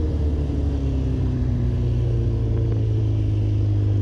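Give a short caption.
Kawasaki 400cc four-cylinder motorcycle engine in a quad bike, revving under riding load.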